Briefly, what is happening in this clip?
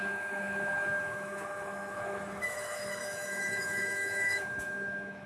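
GLORY 45-degree bevel and straight edge banding machine running: a steady mechanical hum and whine from its motors and feed.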